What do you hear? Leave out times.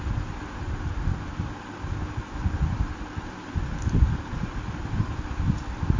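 Room fan running, its air buffeting the microphone: a steady, fluttering low rumble with a faint steady hum beneath it.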